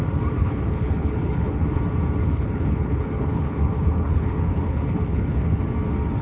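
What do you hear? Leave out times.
Airbus A320-214 cabin noise in flight: the steady rumble of its CFM56 engines and airflow heard from a seat over the wing.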